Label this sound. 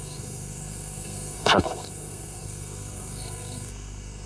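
cricket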